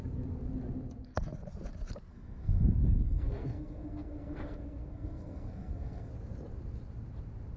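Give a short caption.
Indistinct voices, with no clear words, over outdoor background noise.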